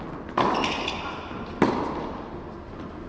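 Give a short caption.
Tennis rally on an indoor court.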